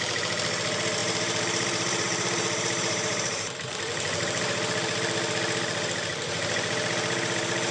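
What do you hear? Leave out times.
Sewing machine stitching a seam along folded fabric.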